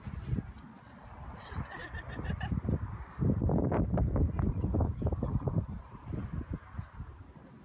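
Wind buffeting the microphone in uneven gusts, loudest for a couple of seconds around the middle, in a wind strong enough to fly a power kite.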